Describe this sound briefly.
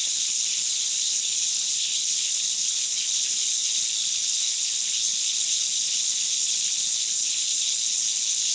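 Rattlesnake's tail rattle buzzing in a steady, unbroken high-pitched hiss: a defensive warning from a coiled, alarmed snake.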